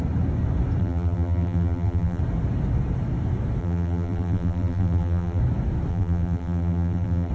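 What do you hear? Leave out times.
Steady low rumble of a car driving at road speed, heard from inside the cabin, with engine and tyre noise and no changes.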